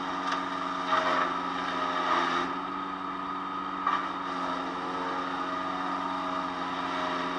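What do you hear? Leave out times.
PowerKing PK0915 5-inch wood chipper, its small gas engine running steadily at full speed while the blades chip palm fronds fed in by hand. The shredding comes in irregular louder bursts over the engine.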